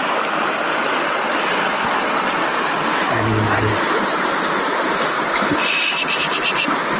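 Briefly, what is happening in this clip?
River water rushing steadily.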